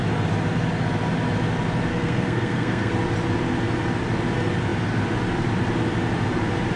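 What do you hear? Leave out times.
Case IH tractor's engine running steadily under load, pulling a Kinze Mach Till 261 disc through wheat stubble, heard from inside the cab as an even, unchanging hum.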